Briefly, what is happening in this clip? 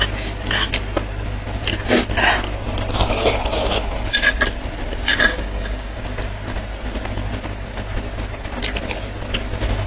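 Metal spoon scraping and clinking against a stone mortar bowl while scooping pieces of fried tofu in sauce: irregular sharp clicks and scrapes, some louder than others, over a steady low hum.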